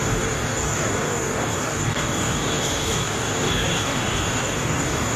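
Steady high-pitched trilling of crickets over faint hall noise and a low hum, with a single sharp knock about one and a half seconds in.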